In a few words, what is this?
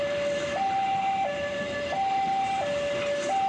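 level crossing alarm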